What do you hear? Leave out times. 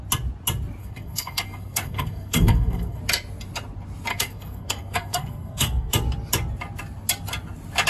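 Ratchet wrench with a 17 mm socket clicking in short runs as it undoes the front brake caliper bracket bolts.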